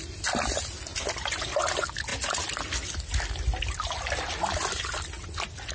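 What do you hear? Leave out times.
A hand and forearm squelching and sloshing in a water-filled mud hole, groping for an eel in its burrow: uneven wet splashes, some loud, with trickling water between them.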